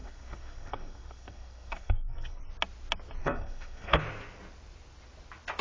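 Scattered light clicks and knocks, with two heavier thumps about two and four seconds in.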